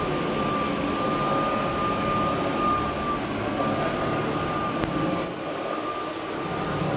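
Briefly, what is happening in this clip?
Windsor Karcher Lightning battery burnisher running, its 3M burnishing pad spinning at high speed on vinyl composition tile.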